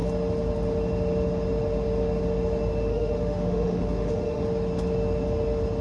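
Steady cabin drone inside an Embraer E175 jet on the ground during deicing: a low rumble with two steady whining tones held throughout, and a few faint ticks.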